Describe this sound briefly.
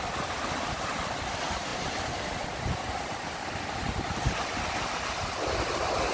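Ocean surf breaking and washing up the beach, a steady rushing wash, with wind buffeting the microphone.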